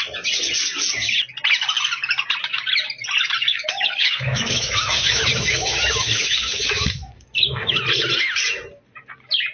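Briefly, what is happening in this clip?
A flock of budgerigars chattering and chirping in a dense, busy warble.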